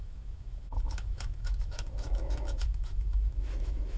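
Handling noise from hydroboost hose lines and their metal AN fittings being moved by hand: a quick run of light clicks and rattles starting about a second in, with some rustling.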